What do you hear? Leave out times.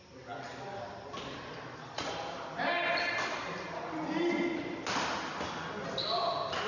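Doubles badminton rally in a large echoing hall.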